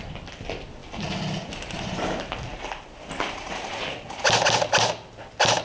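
Footsteps and scuffing on a hard floor, then a quick run of three loud sharp cracks and a single crack about half a second later.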